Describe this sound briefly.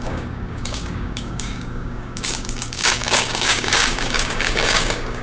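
Foil trading-card packs (2020 Panini Donruss Optic baseball) being torn open and crinkled by hand, in several bursts of crinkling with quieter handling between.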